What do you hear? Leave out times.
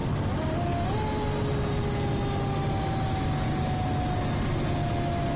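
Fire engine siren heard from inside the cab over the truck's running engine.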